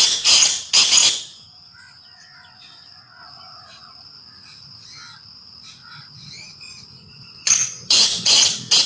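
Caged francolin (teetar) calling: a loud phrase of harsh, grating notes right at the start, then another phrase of four such notes near the end.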